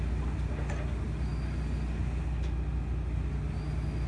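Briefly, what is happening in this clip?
Hitachi Zaxis 210 tracked excavator's diesel engine running steadily while its demolition grab tears apart a building's roof, with scattered cracks and crashes of breaking timber and falling debris.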